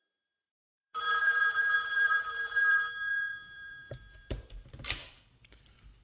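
Retro desk telephone's bell ringing: one ring of about two seconds after a silent pause, fading out, then a few knocks and a rustle as the handset is picked up.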